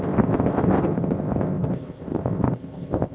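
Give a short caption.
Wind buffeting the microphone, a loud, uneven rumble that swells and dips.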